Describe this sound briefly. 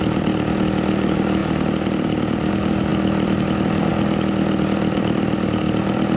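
Twin-cylinder DA120 gas engine of a large radio-controlled Yak, running steadily at low throttle.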